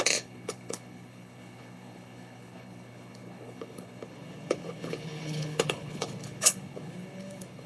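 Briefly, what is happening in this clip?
Plastic housing parts of a Makita M693D impact driver being handled and fitted together by hand: scattered clicks, taps and knocks.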